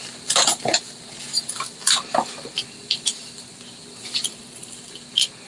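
Foam adhesive dimensionals being peeled from their paper backing sheet and pressed onto cardstock: faint, irregular crackles and paper rustles, the strongest about half a second to a second in and again at about two seconds.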